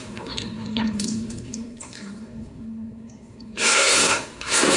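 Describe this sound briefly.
Close-miked wet eating: chewing and several loud slurps of rosé-sauced flat glass noodles and spicy braised octopus.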